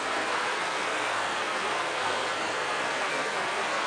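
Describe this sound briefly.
Steady, even hiss of background noise, with a couple of brief, faint, high scraping strokes: a straight razor drawn across a shaved scalp.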